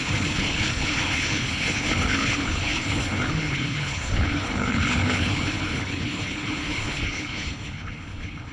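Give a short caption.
Motocross bike's engine heard from on board, revving up and down again and again as the rider accelerates and shifts through the corners, over a loud rush of air and dirt noise.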